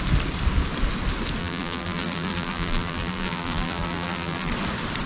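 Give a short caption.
Steady outdoor background hiss.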